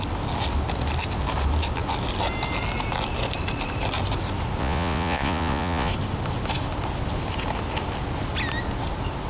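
Light scratching and clicking from a turkey hunter handling a friction pot call and striker, dense at first, with one sharp click about five seconds in. A faint short bird chirp comes near the end, over a low steady rumble of wind.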